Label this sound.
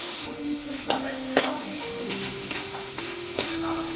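frying wok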